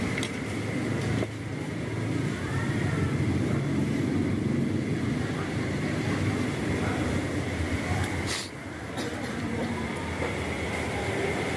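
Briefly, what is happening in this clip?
Busy restaurant background noise.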